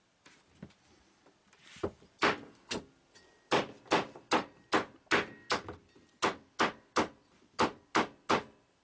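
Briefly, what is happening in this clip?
Cleaver chopping through a large, hard winter squash and striking the cutting board, in sharp separate knocks.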